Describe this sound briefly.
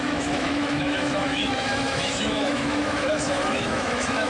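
Several Super 1600 rallycross cars racing, their small naturally aspirated 1.6-litre four-cylinder engines revving hard and rising and falling in pitch through gear changes and corners.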